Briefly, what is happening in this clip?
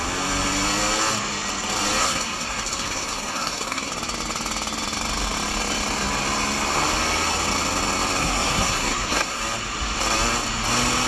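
Junior Max 125cc two-stroke kart engine at racing speed, heard from onboard. Its buzzing note climbs and falls again and again as the kart accelerates out of and slows into corners.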